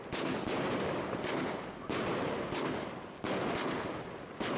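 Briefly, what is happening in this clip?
Three Evolution Fireworks Rainbow Twinkler cakes with 30 mm tubes fired together.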